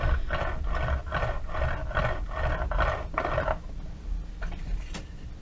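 Clear acrylic roller worked back and forth over a slab of polymer clay on a glass mat: a quick run of rolling strokes, about three a second, that stops about four seconds in, followed by a couple of light clicks.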